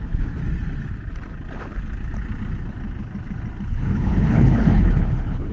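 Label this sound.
car engine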